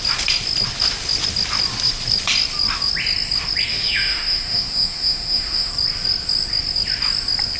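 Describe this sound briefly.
Steady high, pulsing insect trill, with a bird repeatedly giving short whistled calls that sweep up and back down, often in twos or threes.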